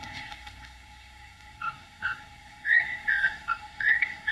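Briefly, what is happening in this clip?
Cockatiel whistling: two sweeping chirps.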